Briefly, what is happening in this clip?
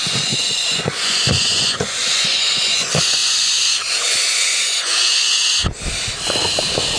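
Barn owl chicks in the nest making repeated rasping hisses, the snoring food-begging call of barn owl nestlings.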